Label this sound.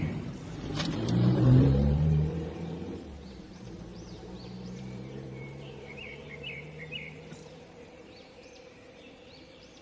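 vehicle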